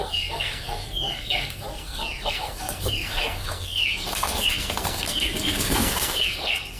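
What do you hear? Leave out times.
Pigeons bathing in a tub of water, flapping their wings and splashing in scattered bursts.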